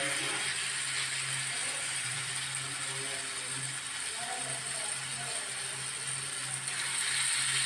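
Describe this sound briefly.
Lumps of pakora batter frying in hot oil in a pan.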